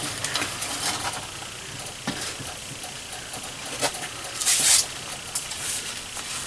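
Wooden spatula stirring thick sausage gravy in a cast iron Dutch oven: soft, scattered scrapes and taps against the pot, one longer scrape about four and a half seconds in.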